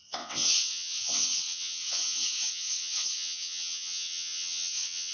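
Boiled potato pieces tipped into hot mustard oil in a non-stick kadai, setting off a loud sizzle that starts suddenly about half a second in and keeps going steadily. A wooden spatula stirring gives a few soft knocks under the sizzle.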